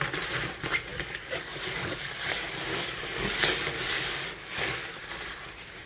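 Rustling of a padded jacket and backpack as they are put on and adjusted, an uneven scratchy rustle with a few sharper ticks, the loudest about three seconds in.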